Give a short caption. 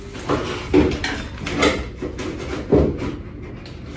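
Someone handling things in a metal filing cabinet drawer: scattered knocks, clicks and rustling.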